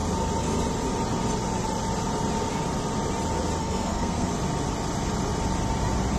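Diesel engines running steadily: a small diesel shunting locomotive moving slowly along the platform track beside a standing diesel railcar train, with a low rumble and a thin steady whine.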